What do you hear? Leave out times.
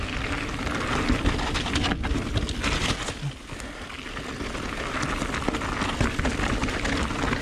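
Full-suspension electric mountain bike riding fast down a dirt and gravel singletrack: steady noise of the knobbly tyres rolling over loose ground, mixed with wind on the microphone.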